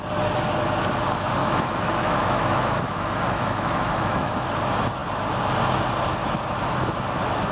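Diesel being pumped from a fuel dispenser through the nozzle into a truck's fuel tank: a steady rushing flow with a low hum underneath.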